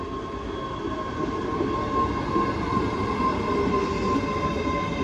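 ScotRail Class 385 electric multiple unit pulling into a station platform: a continuous rumble of wheels on rail with a steady high tone over it, getting louder over the first couple of seconds as the train draws alongside.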